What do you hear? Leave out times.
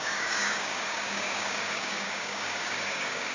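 Crows cawing.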